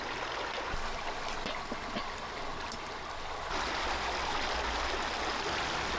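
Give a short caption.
Fast-flowing stream rushing steadily over rocks, with a few light clicks scattered through it.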